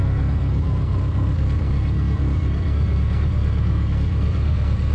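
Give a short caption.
BMW K100RS's inline-four engine being started: the starter cranks briefly.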